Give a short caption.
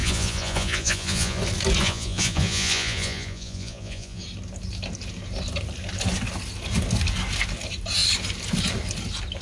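Ferret kits eating from a shared dish of milk and meat chunks: faint, scattered eating noises and rustling in wood shavings.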